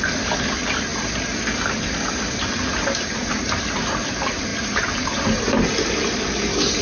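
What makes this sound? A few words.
water tap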